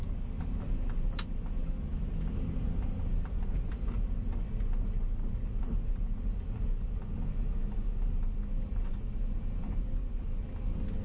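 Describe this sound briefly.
Volvo EC220 excavator's diesel engine running steadily, heard from inside the cab as a low, even rumble, with a couple of faint clicks.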